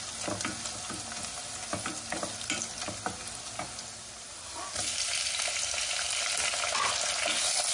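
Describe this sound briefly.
Sliced onions frying in coconut oil in a non-stick kadai, stirred with a wooden spatula: a steady sizzle broken by frequent scrapes and taps against the pan.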